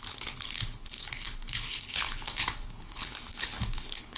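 Foil wrapper of a trading-card pack crinkling and tearing as it is pulled open by hand: a flurry of crackles that dies away about four seconds in.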